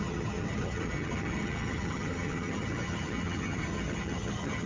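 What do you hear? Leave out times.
Indesit front-loading washing machine slowly speeding its drum up towards spin with an unbalanced load and suds in the drum.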